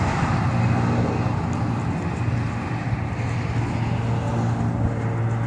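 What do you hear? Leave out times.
Wind noise on the microphone, with a steady low hum underneath.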